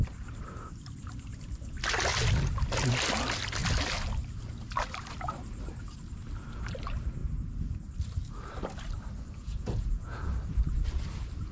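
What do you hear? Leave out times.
Water sloshing and splashing against the hull of a small skiff, with a steady low rumble.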